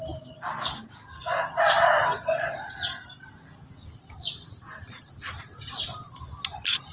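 Birds calling in the background: short high chirps every second or two, and one fuller, longer call about one and a half seconds in. Two sharp clicks about six and a half seconds in are the loudest sounds.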